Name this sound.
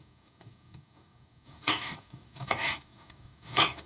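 water tap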